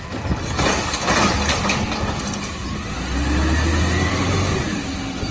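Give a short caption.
Natural-gas-powered automated side-loader garbage truck pulling away.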